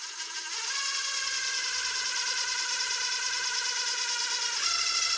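Cordless drill running steadily, boring a rivet hole through a sheet-metal plate into a steel bicycle frame tube. The motor whine steps up in pitch about half a second in and gets a little louder near the end.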